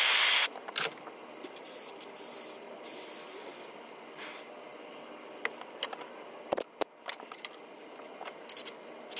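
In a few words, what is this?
propane torch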